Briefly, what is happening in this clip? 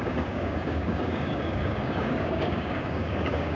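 Freight train wagons rolling slowly through a rail yard.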